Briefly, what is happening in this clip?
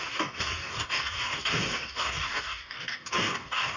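Clecos and Cleco pliers being worked into a thin aluminium aileron skin.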